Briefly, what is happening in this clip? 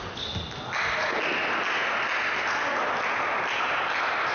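Table tennis ball clicking in a rally.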